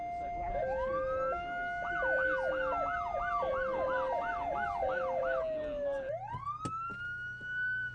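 Police siren running several tones at once: a two-tone hi-lo stepping back and forth, a long wail rising and slowly falling, and a fast yelp of about two to three sweeps a second. About five and a half seconds in, a single wail rises again and then fades out.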